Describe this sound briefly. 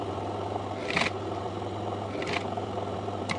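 Sewing machine running steadily as it stitches pleated fabric, with a few light clicks scattered through.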